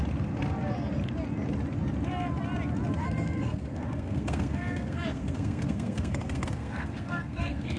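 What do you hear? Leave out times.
Several large touring and cruiser motorcycles running past in a procession, a steady low engine rumble, with voices from the crowd over it.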